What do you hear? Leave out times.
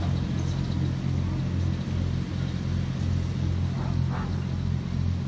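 A steady, low mechanical hum with an even pulse, like a running engine or generator.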